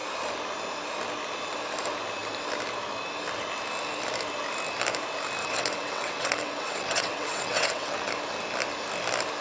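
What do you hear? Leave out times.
Electric hand mixer running steadily, its twin beaters creaming margarine and sugar in a glass bowl, with frequent clicks as the beaters strike the glass.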